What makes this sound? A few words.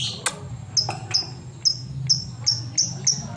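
lovebird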